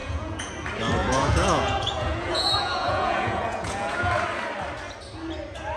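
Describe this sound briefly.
A basketball being dribbled and bounced on a hardwood gym floor during a game, with players moving on the court and many spectators talking, all echoing in a large gymnasium.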